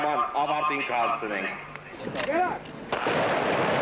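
A man's voice speaking loudly into a handheld microphone. About two and a half seconds in it cuts off abruptly and a loud, dense, continuous noise starts and keeps going.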